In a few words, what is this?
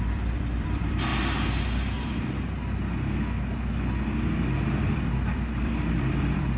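truck engine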